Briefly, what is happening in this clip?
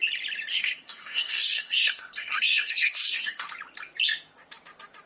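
Caged budgerigars chattering, a run of short, high chirps and squawks that come in clusters with brief pauses between them.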